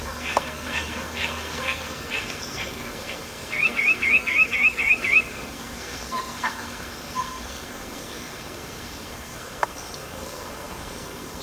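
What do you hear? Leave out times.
Wild turkeys calling.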